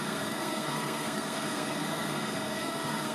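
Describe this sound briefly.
Machete MM-65 pro-audio style car speaker playing a steady test noise at full volume for a loudness measurement, reaching about 76 dB on the meter. It is a constant, even hiss that does not change.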